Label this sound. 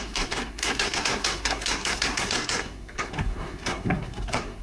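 typewriter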